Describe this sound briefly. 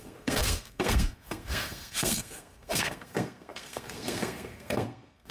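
Irregular run of dull thuds and whacks from foam-padded combat weapons, staff, sticks and shield, striking one another, mixed with bare feet thumping and landing on padded gym mats during a choreographed fight.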